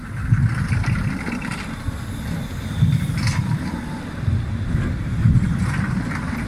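Pesa Swing low-floor tram passing close by at low speed over rail switches: a rough rumble of wheels on the rails and points, swelling and easing, with the drive's noise and a faint high tone about three and a half seconds in.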